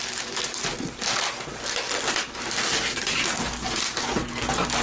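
Latex 260 twisting balloons rubbing against each other as one is wrapped around and twisted onto the others, a run of irregular rasping scrapes.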